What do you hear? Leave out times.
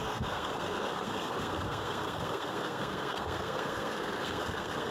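Steady rushing noise of water running from the borewell pipe into the brick tank.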